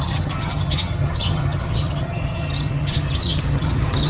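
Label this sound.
bird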